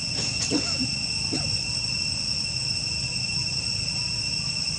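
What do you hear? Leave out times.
Insects trilling in a continuous, steady high-pitched drone over a low background rumble.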